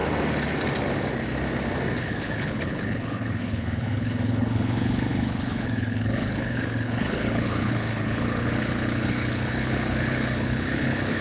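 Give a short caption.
ATV engine running under way, its pitch rising and falling several times as the throttle and speed change.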